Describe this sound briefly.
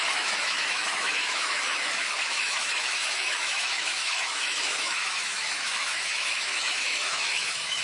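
Rocket engine of a small vertical-landing test rocket running as a steady rushing noise while it descends and touches down.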